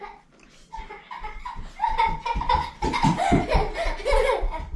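A person laughing, starting softly about half a second in and building into hearty, repeated laughter.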